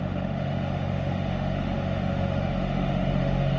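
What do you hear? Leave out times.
John Deere 3025E compact tractor's three-cylinder diesel engine running as the tractor drives closer at low speed, growing steadily louder as it approaches.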